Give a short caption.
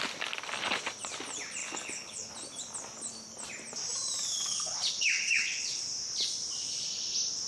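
Rainforest cicadas keeping up a steady high-pitched drone, with birds calling over it.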